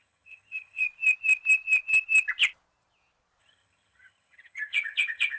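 A small bird chirping: a run of about ten short, high notes at roughly five a second, then after a pause a second, quicker run of two-pitched notes near the end.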